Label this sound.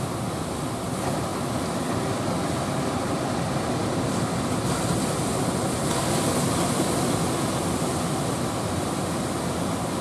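ocean waves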